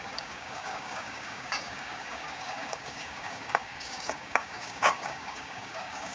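An aerosol can of WD-40 hissing in short sprays through its straw onto the rusted switch contacts and springs of a flood-soaked electric motor, to free the rust. A few sharp metallic taps are mixed in, the loudest about four to five seconds in.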